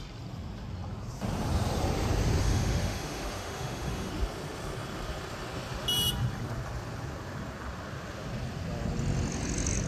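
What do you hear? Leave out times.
Motorcycle ride through night city traffic: engine and passing cars under a heavy low rumble of wind on the microphone, with a car horn tooting faintly now and then.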